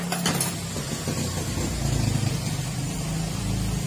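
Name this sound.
vehicle engine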